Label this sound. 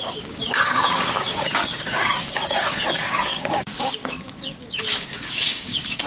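cooking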